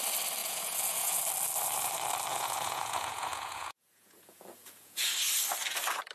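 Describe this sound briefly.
Marker scratching across paper as lines are drawn, a steady dry scratch that stops abruptly.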